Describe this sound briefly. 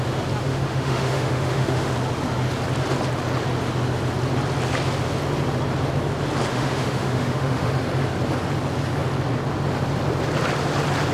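Ferretti 780 motor yacht's engines running at cruising speed, a steady low drone over rushing hull wash, with wind on the microphone.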